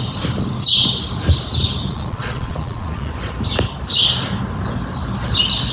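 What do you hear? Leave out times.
House sparrows chirping in short, irregular calls, some louder than others, over a steady high-pitched insect drone.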